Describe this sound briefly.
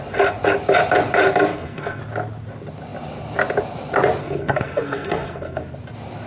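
Metal clicks and light taps as an aluminium bench-grinder tool rest is handled and seated on its sheet-metal bracket and mounting hardware.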